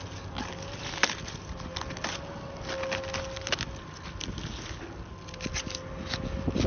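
Napa cabbage leaves being torn and snapped off the head by hand: crisp cracks and crackling rustle of leaves, with a few sharp snaps.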